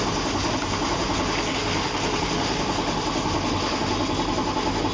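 A roasted-peanut red-skin peeling machine running steadily, its friction rollers rubbing the red skins off the peanuts being fed through it.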